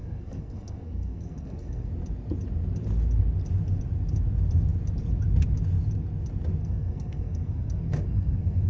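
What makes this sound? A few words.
car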